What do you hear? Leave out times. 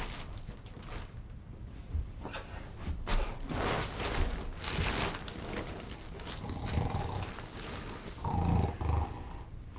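A sleeping woman snoring. The first snores are breathy and noisy and come at irregular intervals.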